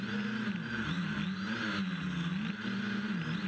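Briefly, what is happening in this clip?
FPV quadcopter's electric motors and propellers running: a steady buzzing whine that wavers up and down in pitch as the throttle changes.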